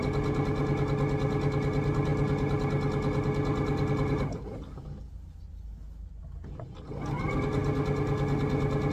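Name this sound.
sewing machine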